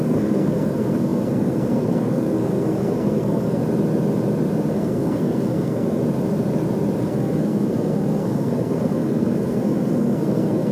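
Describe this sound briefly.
Light aircraft's piston engine and propeller droning steadily in flight, heard inside the cockpit, with a few faint clicks.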